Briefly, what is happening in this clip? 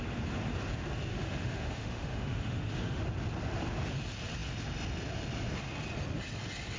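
Double-stack intermodal container train of well cars rolling steadily past: the continuous rumble and clatter of steel wheels on the rails.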